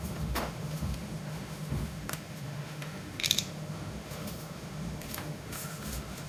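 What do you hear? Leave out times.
Plastic LEGO bricks clicking and rattling as they are handled and pressed together, in scattered short clicks over a faint steady low hum.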